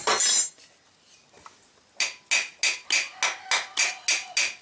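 Hammer tapping lightly and steadily on a die-cast Autolite carburetor body, about three taps a second starting a little past halfway, to send vibration into a seized, penetrant-soaked mixture screw and free it. A short clatter comes right at the start.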